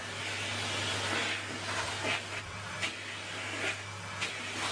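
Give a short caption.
Numatic Henry cylinder vacuum cleaner running with a steady motor hum and suction hiss.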